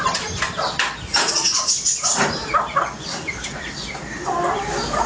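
Pigeons flapping their wings in a wire-mesh cage, in irregular bursts of flaps, with some bird calls mixed in.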